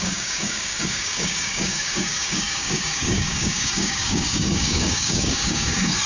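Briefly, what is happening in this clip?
Hawthorn Leslie saddle-tank steam locomotive hauling coaches, steam hissing steadily.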